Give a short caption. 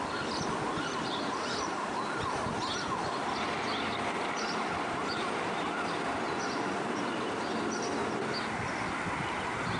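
Birds chirping and calling over a steady background hiss.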